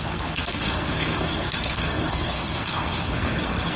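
Aerosol can of Krylon Workable Fixatif spraying in a steady high hiss that cuts off near the end, with a few short ticks along the way.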